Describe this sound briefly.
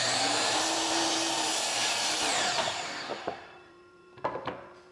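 DeWalt miter saw spinning up with a rising whine and cutting through a wooden board.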